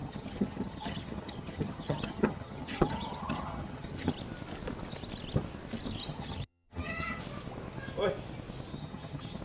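Footsteps knocking on a wooden plank boardwalk, with a steady high-pitched insect drone behind them. The sound cuts out for a moment about two-thirds of the way through; after that the insect drone goes on, with a few short chirps.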